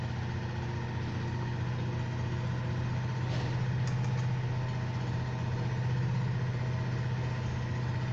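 Dudhi (bottle gourd) koftas sizzling as they deep-fry in medium-hot oil in a steel kadai, a steady frying hiss. A steady low hum runs underneath.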